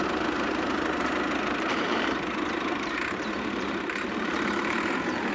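Toy mini tractor running steadily as it tows a loaded trolley: an even, engine-like running noise with no change in speed.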